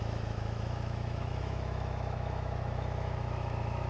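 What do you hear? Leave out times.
1981 BMW R65's air-cooled flat-twin boxer engine idling steadily while it warms up from a cold start.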